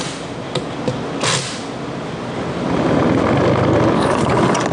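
Assembly-line workshop noise: a few sharp metal clicks and a short burst of hiss in the first seconds, then a steadier rushing noise that builds after about three seconds, with more quick clicks near the end.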